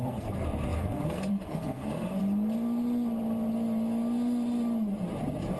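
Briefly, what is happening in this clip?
Volvo 940 Group H rally car's engine heard from inside the cabin, revving hard and dropping back repeatedly through gear changes and lifts at stage pace.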